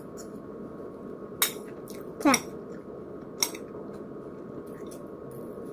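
A metal fork clicking and scraping on a plate: a faint click, a short squeak that falls in pitch, then another click.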